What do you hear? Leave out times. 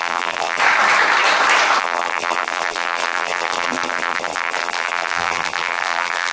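Audience applauding.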